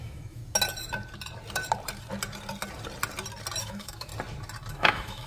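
Wire whisk stirring a liquid jelly mixture in a glass bowl, its wires clicking and scraping quickly against the glass. It starts about half a second in, with one louder knock near the end.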